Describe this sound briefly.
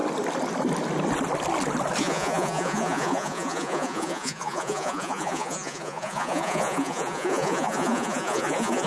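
A river current flowing fast over shallow riffles just below the microphone: a steady wash of water noise.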